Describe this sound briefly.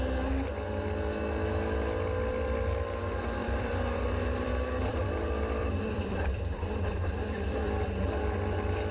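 Race car engine at full effort, heard from inside the cockpit. Its note climbs in long sweeps through the gears and falls back again and again at gear changes and on lifting for bends, over a constant heavy low rumble.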